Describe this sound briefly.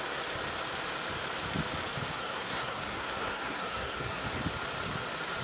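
Mercedes-Benz Sprinter tractor unit's engine running steadily at low revs as it slowly moves a semi-trailer, with a few faint low knocks.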